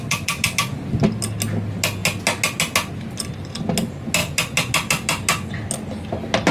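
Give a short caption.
Runs of quick, light hammer taps on a steel spanner, metal on metal, as the nuts on a steel coupling drive gear are worked.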